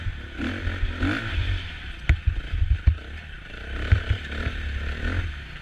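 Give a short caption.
KTM 350 EXC-F single-cylinder four-stroke enduro engine under hard riding on a rough forest trail.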